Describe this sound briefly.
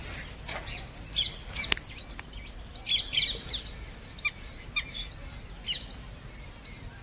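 Wild birds chirping, faint.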